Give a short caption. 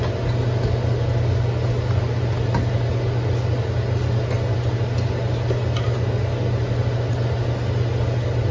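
Beef and green beans sizzling in a wok while a wooden spatula stirs and scrapes through them, giving scattered light clicks over a steady low hum.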